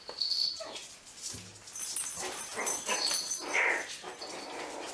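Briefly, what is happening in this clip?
Puppies at play, giving short yips and whimpers among scattered clicks and knocks.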